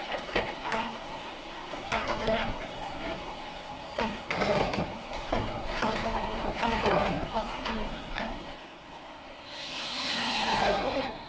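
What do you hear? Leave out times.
Sheet-metal roofing being handled and worked on: scraping and rattling of metal panels with many sharp knocks and taps, coming in bursts.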